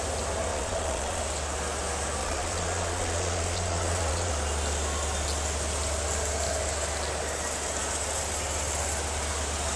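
Busy railway station concourse ambience: a steady low rumble under the murmur of people.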